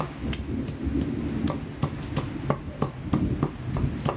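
A knife chopping spices on a cutting board, with a run of sharp knocks at about three or four a second.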